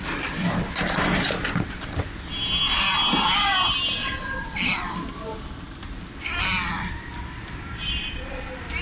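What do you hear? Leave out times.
Kittens about a month old mewing several times in short, high calls.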